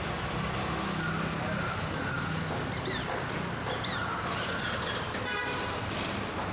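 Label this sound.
traffic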